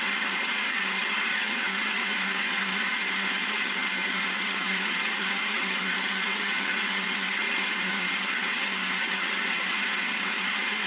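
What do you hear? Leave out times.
Kogan stand mixer's motor running steadily at one speed, beating butter and sugar in its stainless steel bowl: a constant low hum with a thin high whine over it.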